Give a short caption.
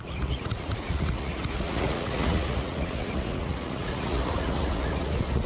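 Surf breaking and washing over a rocky shoreline, with wind buffeting the microphone in a steady low rumble.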